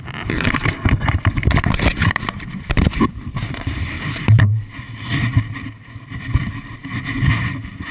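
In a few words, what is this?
water splashing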